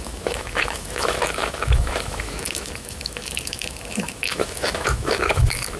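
Close-miked eating of chicken wings: biting and chewing with many short, irregular crackly clicks and mouth smacks, and a few soft low thumps.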